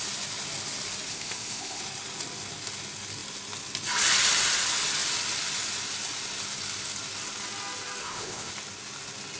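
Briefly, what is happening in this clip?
Mashed-eggplant and rice-flour fritters frying in hot oil in a wok.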